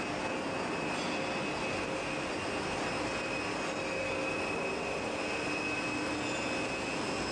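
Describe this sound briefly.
Cable extrusion line machinery running: a steady, loud mechanical noise with several constant tones through it, unbroken throughout.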